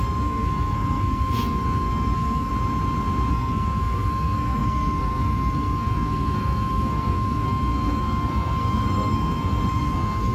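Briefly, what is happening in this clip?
Boeing 737 MAX 8's CFM LEAP-1B turbofan engines at climb power after takeoff, heard inside the cabin over the wing: a loud, steady rumble with a steady whine on top.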